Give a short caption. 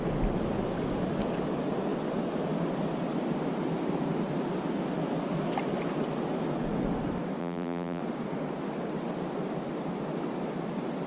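Steady rush of fast-flowing creek water running through riffles around the wader, with a few faint clicks.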